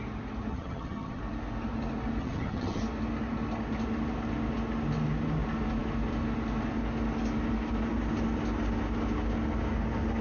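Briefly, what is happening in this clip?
Pinacho SP/250 tool-room lathe running with its carriage under longitudinal power feed.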